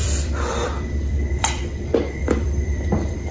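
Close-up mouth sounds of biting and chewing a slice of crisp green Indian mango: a soft rustle at first, then several short, sharp crunches and wet clicks. A steady low hum runs underneath.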